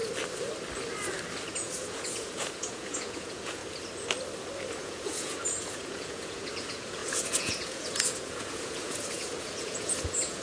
Soundscapes > Nature
Horse Grazing and Snorting
Horse grazing on grass in a small field. The horse can be heard 'snorting' in the second half of the recording. Birds can be heard, including a common woodpigeon flying past as well as calling. Warm sunny day in the high 20s Celsius with some light wind blowing through adjacent trees and bushes. Recorded with a Zoom F6 and Clippy mic in a parabolic reflector.
grazing, horse, horse-grazing, snorting, ZoomF6